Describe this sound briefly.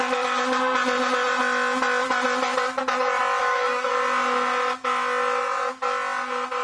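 Air horn blowing in three long blasts: one steady, buzzy, single-pitched tone.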